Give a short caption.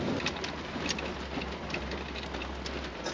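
Jeep CJ's LS1 V8 engine running low and steady at slow driving speed, with scattered light ticks over it.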